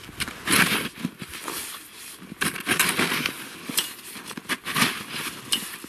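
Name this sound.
snow shovel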